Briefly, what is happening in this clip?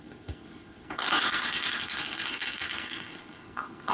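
A ping pong ball bouncing and skittering on a hardwood floor.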